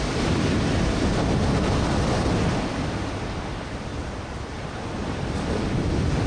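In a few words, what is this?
ocean waves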